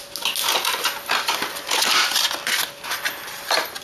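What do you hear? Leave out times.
Cardboard box and plastic-bagged contents being handled and unpacked: irregular rustling, scraping and crinkling of the packaging with small knocks.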